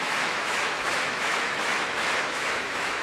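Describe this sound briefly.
Concert hall audience applauding, the clapping falling into a steady rhythmic beat.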